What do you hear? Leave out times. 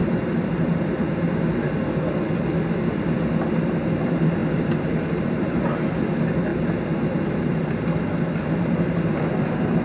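Cabin noise of a Boeing 737-800 rolling out on the runway after landing.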